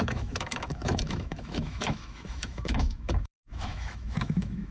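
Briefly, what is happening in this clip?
A new ignition lock cylinder, key in it, being slid and worked into the lock housing of a 1996 Toyota Tacoma's steering column: irregular small clicks, taps and scrapes of metal against the housing, with the keys on their ring clinking.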